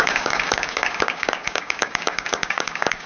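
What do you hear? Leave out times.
Audience applause.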